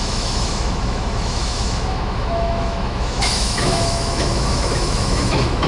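Nose Electric Railway 7200 series electric train running, a steady rumble. A sudden hiss sets in about halfway through, and a quick run of sharp clacks follows near the end.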